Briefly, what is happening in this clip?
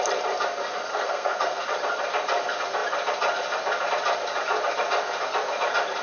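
Model diesel switcher locomotive's onboard sound system playing a diesel engine running at idle.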